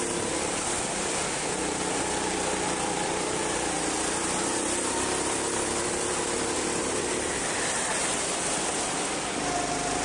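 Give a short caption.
Go-kart engine heard onboard while driving laps, its pitch rising as it speeds up and dropping as it slows for the turns, again and again, over a steady hiss.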